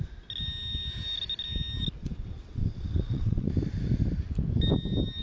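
Orange handheld metal-detecting pinpointer sounding a steady high buzzing tone for about a second and a half, then again briefly near the end, as its tip is worked into the sand close to a metal target. Strong wind buffets the microphone throughout.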